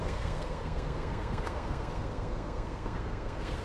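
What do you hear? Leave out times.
Wind on the microphone and water lapping against a small boat's hull.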